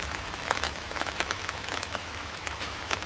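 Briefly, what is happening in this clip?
Steady rain falling, with many close raindrop ticks.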